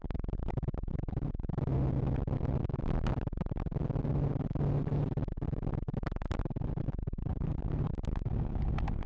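Motorcycle ride on wet roads picked up by a bike-mounted action camera: loud, steady wind rush and tyre noise over a low engine hum, with frequent sharp crackles.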